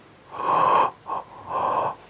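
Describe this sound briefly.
A man yawning and breathing out in a series of about five breathy gasps and exhales.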